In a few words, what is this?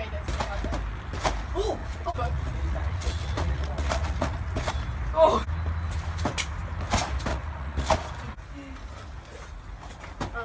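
trampoline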